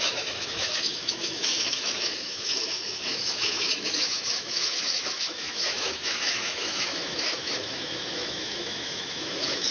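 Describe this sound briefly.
High-pressure washer jet spraying water onto a pickup truck's bodywork, a steady hiss with small changes in pitch as the spray moves over the surfaces.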